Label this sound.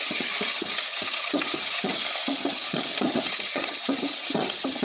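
frying food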